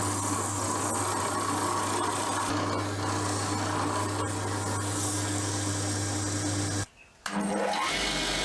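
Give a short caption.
Scattered clicks and knocks of a telephone bell gong being handled and chucked in a drill press.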